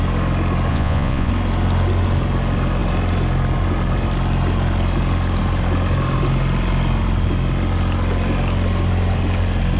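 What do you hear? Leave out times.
A boat's engine running steadily at trolling speed, a constant low hum with wind and water noise over it.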